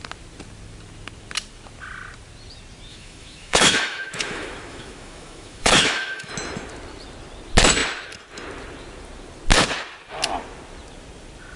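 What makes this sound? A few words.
revolver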